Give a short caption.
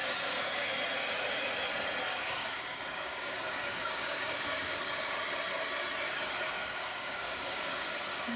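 Handheld hair dryer running steadily, blowing over freshly applied chalk paste to dry it: a steady airy rush with a motor whine.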